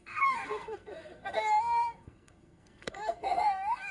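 A young boy laughing in three high-pitched bursts.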